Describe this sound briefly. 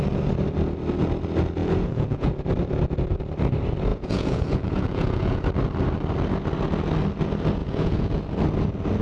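Suzuki Raider R150's single-cylinder four-stroke engine running steadily at road speed, heard from a helmet chin-mount camera, under a constant rush of wind and road noise.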